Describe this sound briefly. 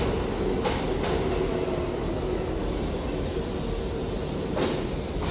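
Pullman-Standard R46 subway train pulling into a station and slowing to a stop. Its wheels run on the rails with a steady rumble and repeated clacks over rail joints.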